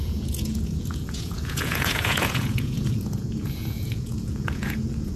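Siberian husky puppy's paws shifting and crunching on wet pebble gravel as it sniffs and walks, faint small clicks with a louder scuffle about one and a half seconds in.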